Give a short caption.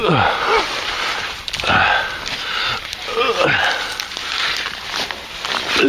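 A man's short pained cries, about six of them, each falling in pitch, as he is stung by nettles while pushing through undergrowth. Leaves and twigs rustle and crackle between the cries.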